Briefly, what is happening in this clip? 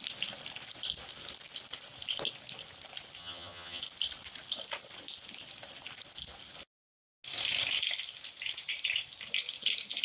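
Masala-coated fish steaks sizzling in hot oil in a kadhai: a dense, steady crackle with frequent sharp spattering pops.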